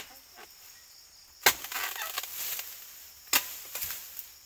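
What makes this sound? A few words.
chopping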